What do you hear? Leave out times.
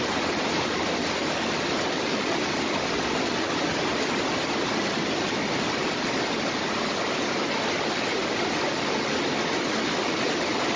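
Heavy thunderstorm rain pouring down steadily, an even unbroken hiss.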